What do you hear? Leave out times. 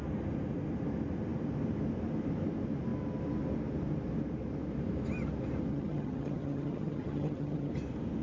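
Steady low rumble of an airliner's jet engines and rushing airflow, heard inside the passenger cabin during the climb after takeoff, with a few faint clicks.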